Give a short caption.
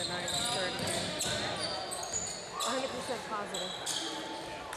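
A basketball bounces on a hardwood gym floor as a player dribbles at the free-throw line, and voices echo in the hall.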